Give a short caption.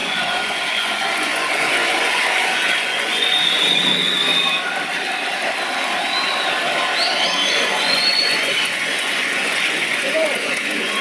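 Crowd in a hall shouting and cheering steadily.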